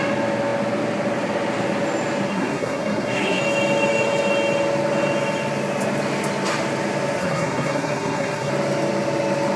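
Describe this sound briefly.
Cotton opener machine running steadily: a constant motor hum over an even rush of noise as opened cotton fibre blows out of its outlet.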